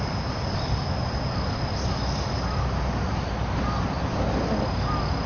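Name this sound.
insect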